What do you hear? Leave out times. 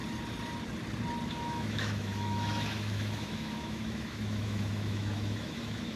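Heavy diesel demolition machinery running, its low engine drone swelling and easing in spells. A backup alarm beeps faintly in runs, and a few sharp metal clanks and knocks break through.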